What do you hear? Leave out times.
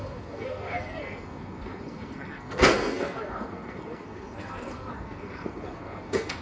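Chairlift ride heard from the chair: a steady low rumble with several sharp knocks and clunks at irregular intervals, and faint voices in the background.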